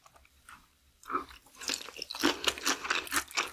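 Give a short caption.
Close-miked chewing of crunchy raw seafood: rapid, rhythmic crunches.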